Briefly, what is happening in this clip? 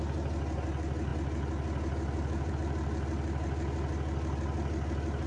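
Gardner 6HLW horizontal six-cylinder diesel engine idling, loud and steady with an even, fast beat.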